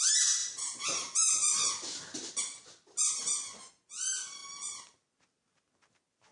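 An animal's high-pitched calls: about five drawn-out cries in quick succession, the first rising in pitch, then they stop.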